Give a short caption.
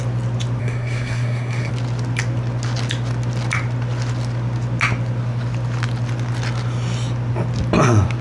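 Close-miked chewing and biting of chicken wings: soft wet clicks and smacks.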